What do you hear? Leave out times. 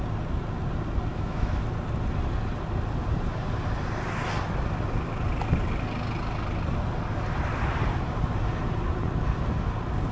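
Gilera Fuoco three-wheeled scooter riding along, its engine running steadily under road and wind noise, with a few brief louder rushes of air.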